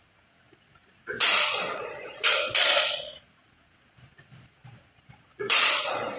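Sharp metallic clanks of metal striking metal: three in quick succession, then one more near the end that rings on longest.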